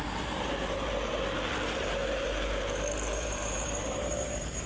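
Heavy cargo truck passing close by on the road, its engine running loud and steady, with a thin high whine joining about three seconds in.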